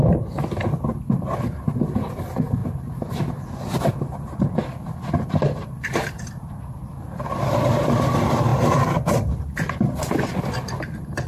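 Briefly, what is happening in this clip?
Carpet tiles being handled and pressed down onto wooden stair treads: the tiles scraping and rubbing against the steps, with scattered knocks and taps.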